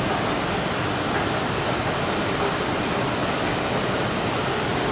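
Steady, even rushing noise of an underground metro platform's ambience, with no rise or fall.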